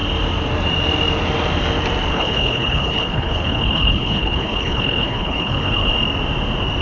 Bikeway close to Vienna International Centre, Subway - Crickets in Vienna (excerpt, schuettelgrat)
Crickets, traffic noise, bicycles, siren, recorded at night. Part of "Grillen in Wien" ("Crickets in Vienna")